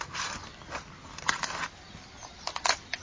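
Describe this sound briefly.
Water splashing, sloshing and dripping in an aluminium basin as live mud crabs are rubbed and turned by hand, in short irregular splashes.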